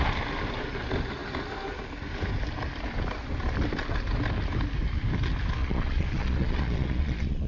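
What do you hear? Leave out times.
Wind buffeting the microphone of a camera on a mountain bike riding a dirt trail: a steady, loud low rush with a few faint clicks and rattles scattered through it.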